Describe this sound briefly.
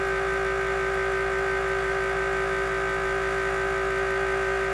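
Van de Graaff generator's electric motor and belt running with a steady hum and high whine, charging the dome.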